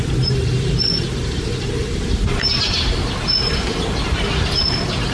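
Daurian redstart giving short, thin, high whistled calls, about one a second, over a steady low background rumble.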